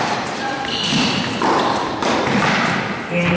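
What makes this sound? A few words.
tennis rally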